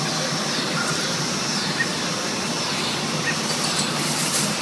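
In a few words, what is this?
insects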